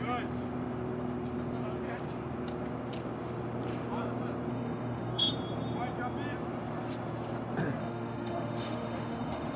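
Soccer-field ambience: faint, distant shouts from players over a steady low hum. About halfway through comes one short, high referee's whistle blast, and a sharp knock follows a couple of seconds later.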